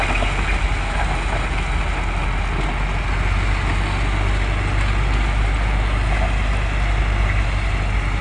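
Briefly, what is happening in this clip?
Caterpillar 416B backhoe loader's four-cylinder diesel engine running steadily under load while its front bucket pushes railway ballast, with crushed stone scraping and rattling under the bucket.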